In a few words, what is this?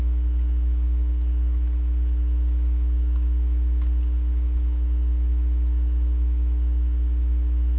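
mains hum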